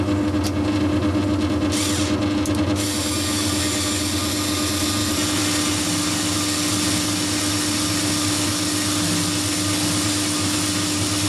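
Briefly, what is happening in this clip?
Myford ML7 lathe running steadily with a constant hum.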